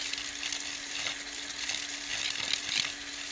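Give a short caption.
Water pouring from a hose and splashing onto wet ground in a steady hiss as a newly drilled Abyssinian well is pumped out to open the aquifer, with a steady low hum underneath.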